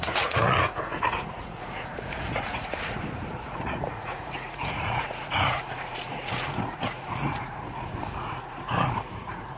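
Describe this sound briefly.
German Shepherd panting and growling in play during a tug of war.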